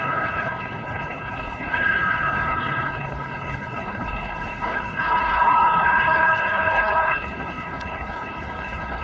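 Level-crossing warning bells ring steadily while a light-rail trolley sounds its horn three times: a short blast, a longer one, then a long blast of about two seconds. Under it is a low rumble of the approaching train.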